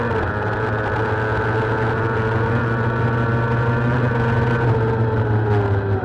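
Kawasaki ZX-6R's inline-four engine held at high revs at racing speed, its pitch slowly sagging. Near the end the pitch dips briefly twice and recovers.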